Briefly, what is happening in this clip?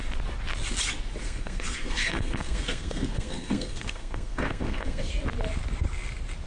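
Framed pictures and canvases being handled and shifted: a few short dull knocks and some rustling.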